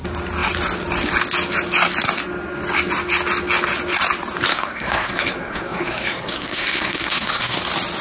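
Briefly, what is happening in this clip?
Plastic sleeves and card sheets of pressed flowers rustling and crinkling as they are handled.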